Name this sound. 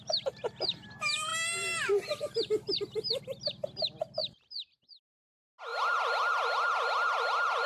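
ambulance siren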